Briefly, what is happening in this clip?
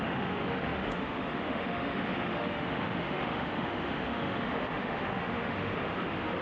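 Steady city street traffic noise.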